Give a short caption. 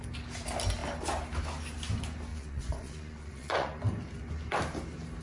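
Kittens playing among plastic and cardboard toys: a scatter of light knocks and clicks.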